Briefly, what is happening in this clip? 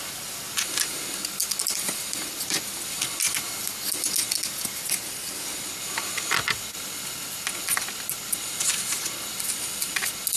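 Plastic LEGO bricks clicking and snapping as they are handled and pressed together, in scattered sharp clicks at irregular intervals.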